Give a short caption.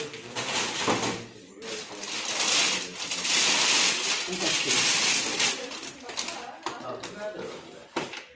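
Thin plastic carry bags rustling and crinkling as packages are handled and a cardboard sweet box is pushed into one.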